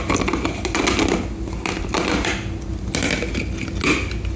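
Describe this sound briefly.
Blue glitter slime squeezed from a plastic bottle and worked by hand over a glass dish of glitter and foil beads: irregular crackling, crinkling and sticky clicks.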